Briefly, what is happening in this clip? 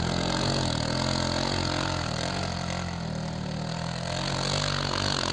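Side-by-side UTV engine revving hard in long bursts as it struggles to climb through deep snow, easing off between tries.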